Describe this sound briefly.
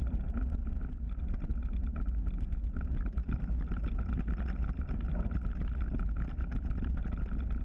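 Mountain bike riding fast over a leaf-covered dirt trail: a steady, loud rumble of wind on the camera's microphone mixed with tyre and frame rattle over the ground.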